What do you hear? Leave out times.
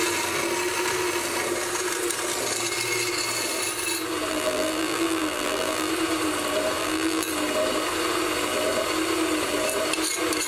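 Hitachi bench band saw running steadily, its blade cutting through a stack of flat steel bars.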